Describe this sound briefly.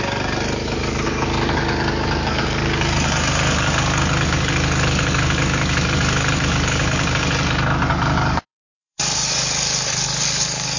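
Small single-cylinder engine of a walk-behind trenching tiller running steadily under load with a knocking beat, as the machine cuts and throws soil.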